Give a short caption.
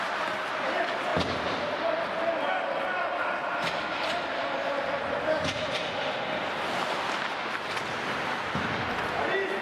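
Ice hockey play on an indoor rink: skate blades scraping the ice, sticks and puck clacking, and sharp knocks of the puck or players hitting the boards, with players shouting to each other.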